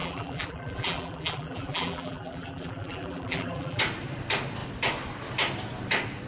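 Hammer blows landing at a steady pace, about two a second, each a sharp strike with a short ringing tail, as a shop-front shelter is knocked down.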